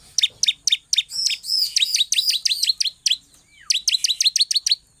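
Bar-winged prinia (ciblek) singing: rapid runs of sharp, high chirps, each sweeping down in pitch, with a brief break about three and a half seconds in before a second run.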